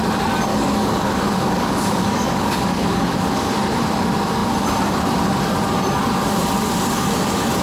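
Steady mechanical drone: a low hum under a constant rushing noise, with faint steady whines above it, typical of ventilation fans in a large hall. A couple of faint clicks come about one and a half and two and a half seconds in.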